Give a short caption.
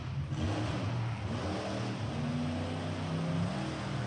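Monster truck engines revving hard and running loud, the pitch rising and falling again and again as the trucks throttle up and ease off.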